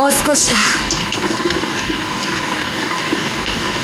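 A short line of voiced dialogue from the anime's soundtrack in the first second, then a faint, quiet background with scattered small ticks.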